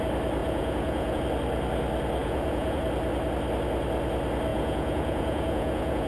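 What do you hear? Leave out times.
Cummins N14 inline-six diesel in a semi tractor idling steadily, warming up after a cold start.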